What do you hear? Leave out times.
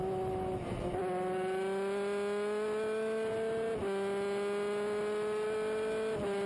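250cc superkart's two-stroke engine running at high revs, heard from the kart itself, its pitch dipping and climbing back several times through the laps. Low rushing noise comes and goes under the engine.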